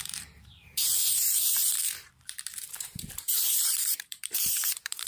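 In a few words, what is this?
spray paint can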